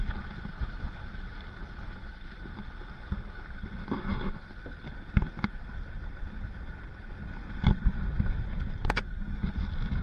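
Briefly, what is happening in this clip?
Water slapping and lapping against a plastic kayak hull as it moves across choppy water, over a steady low rush of wind and water on a hull-mounted camera, with a few sharp knocks on the hull.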